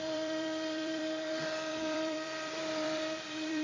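Automatic-tool-change CNC router's spindle engraving wood: a steady high whine over cutting noise, with a second, higher tone coming in just after the start.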